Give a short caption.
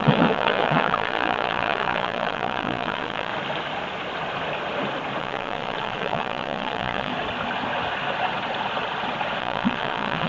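Seawater lapping and gurgling among granite shore rocks and a tide pool.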